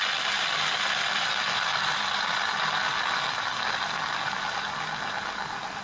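Hand-held wooden fidget spinner whirring on its degreased 22 mm sealed bearing: a soft, steady hiss that slowly fades as the spin winds down.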